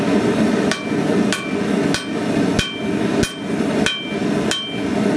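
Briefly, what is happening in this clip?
Hammer blows driving a hot punch and drift through a glowing Damascus billet to open a hatchet eye, each strike ringing steel on steel.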